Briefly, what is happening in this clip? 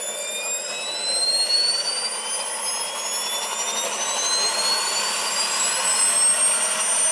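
JetsMunt 166 model jet turbines of a large RC airliner starting up.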